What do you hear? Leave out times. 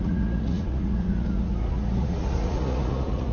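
Steady engine and road rumble of a car driving, heard from inside the cabin, with a few faint clicks scattered through it.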